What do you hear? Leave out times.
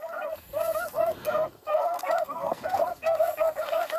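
A pack of rabbit hounds baying in a dense, overlapping chorus of quick, repeated calls: the sign of the hounds running on a rabbit's scent.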